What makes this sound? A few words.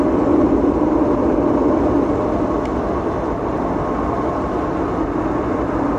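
jet engine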